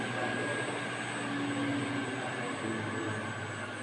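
Steady whirring machine noise of a building's water-pump room, with a low hum and a thin high whine. It drops off sharply at the very end.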